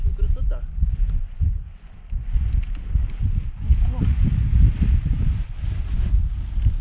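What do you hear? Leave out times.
Wind buffeting the microphone in irregular gusts, with faint voices at times.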